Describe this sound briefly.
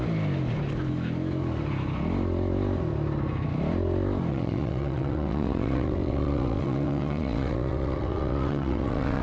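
Honda CRF250X's single-cylinder four-stroke engine being ridden hard. The engine's pitch rises and falls over and over as the throttle is opened and closed.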